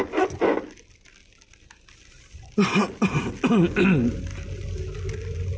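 Inside a moving car's cabin, a low engine and road hum, with a man's voice heard briefly twice. It comes in two short bursts just before half a second in, then a louder, longer one about two and a half seconds in. After that the car's steady drone carries on.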